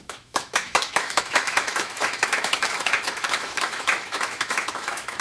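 Audience applauding: many hands clapping, starting abruptly and thinning out near the end.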